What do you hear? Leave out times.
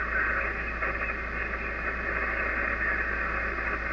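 Steady static hiss from an Icom IC-756PRO HF transceiver's speaker on the 40-metre amateur band, as the receiver is tuned slowly up the band with no station coming through.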